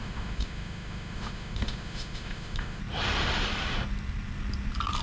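Close-up eating sounds from a fried chicken empanada: small, scattered chewing clicks, a hiss lasting about a second midway, then a crisp crackling bite into the fried pastry crust near the end.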